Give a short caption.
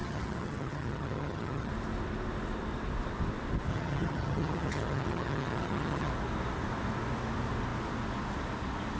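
City street traffic on a wet road.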